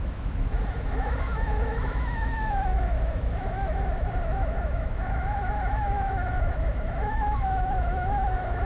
All. Jules Guesde, Toulouse, France - Turbine qui couine
Quand ça coince, ça couine. Voici le son d'une turbine de fontaine obstruer par des feuilles. Un son cocasse !
Enregistré avec:
Neumann KM184 ORTF
ZoomF6
France métropolitaine, France, 5 September 2022, 10:33